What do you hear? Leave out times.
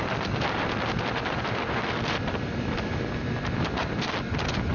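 Yamaha 150cc single-cylinder motorcycle engine running at a steady cruise, its note drifting gently up and down with road speed, with wind rushing over the camera microphone.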